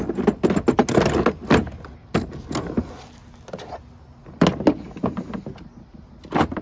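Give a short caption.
Metal hand tools and bits clattering and clinking as they are handled and packed away, with irregular knocks and thunks.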